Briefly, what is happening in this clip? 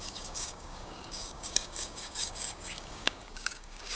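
Large knife cutting and scraping through a raw sturgeon on a wooden cutting board: a run of short scraping strokes with an occasional sharp click of the blade.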